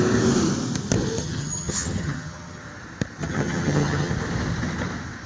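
Garbage truck's engine running close by, with a short hiss about a second in and a sharp knock about three seconds in.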